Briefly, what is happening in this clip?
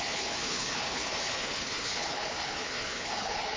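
A JR West 117 series electric train pulling away while a Thunderbird limited express runs through the station on another track.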